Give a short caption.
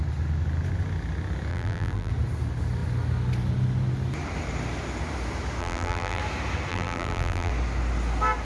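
Busy road traffic: cars and a minibus passing close by with a steady rumble, and car horns tooting a few times.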